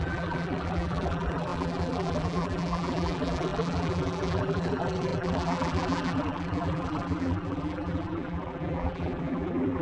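Several motorcycle engines running and revving loudly together as a group of bikes pulls away.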